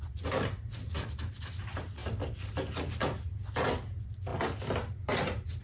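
Stain being rubbed into a rough plaster rock face: about a dozen irregular scratchy rubbing strokes over a steady low hum.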